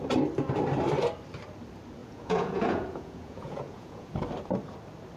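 Scattered knocks and scrapes from handling a metal pan of seasoned conch. There is a scuffing stretch early on, a louder clatter about two and a half seconds in and a couple of sharp knocks near the end.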